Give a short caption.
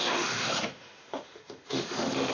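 Lie-Nielsen No. 66 beading tool's hardened-steel blade scraping a bead profile into a strip of hard maple.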